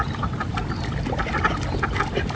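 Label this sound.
duck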